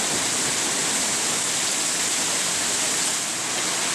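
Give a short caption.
Heavy rainstorm downpour: a steady rush of rain pouring down, with water sheeting off the roof edge.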